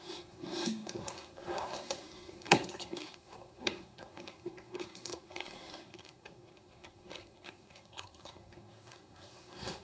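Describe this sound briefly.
Close-miked chewing of crusty baked pasta: crunches and wet mouth smacks at irregular intervals. A short loud vocal sound opens it.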